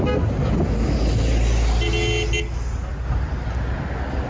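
Heavy road traffic passing close by, with a bus and cars driving past and a steady low engine rumble. A car horn toots once, for about half a second, about two seconds in.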